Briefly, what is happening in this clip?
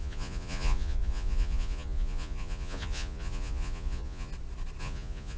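Twisted glass dip-pen nib scratching across textured watercolor paper in a run of short, irregular strokes while writing. The scratchiness comes from the very toothy paper and is not a nib that catches.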